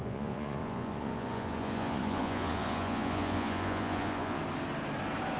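A pack of street stock race cars running at speed on a dirt oval, their engines blending into a steady drone heard from a distance.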